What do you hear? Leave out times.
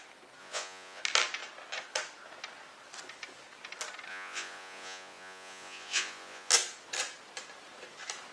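Small metal parts of a Henry lever-action rifle being handled and set down on a tabletop during disassembly: irregular sharp clicks and taps, a few louder than the rest.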